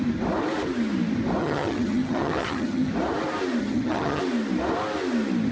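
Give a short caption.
Aprilia RSV4's V4 engine idling.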